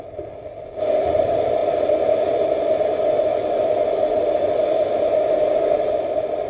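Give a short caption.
Butane torch flame hissing steadily.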